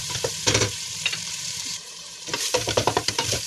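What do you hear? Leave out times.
Ground beef and diced onion frying in oil and butter in a stainless steel pot, sizzling over medium heat while a wooden spoon stirs and scrapes through the partly frozen mince, with scattered taps of the spoon against the pot.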